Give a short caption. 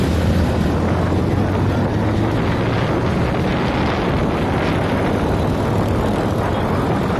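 Several motorcycle engines running steadily in a moving pack, with wind rushing over the microphone.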